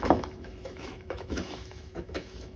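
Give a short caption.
Rustling and crinkling from a soft zippered goggle case and its packaging being handled, with the goggles and a cloth bag being pulled out; the handling noises are irregular.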